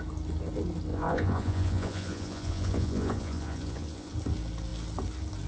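Chopped garlic sizzling in oil in a non-stick frying pan, stirred with a wooden spatula, with light clicks of the spatula against the pan.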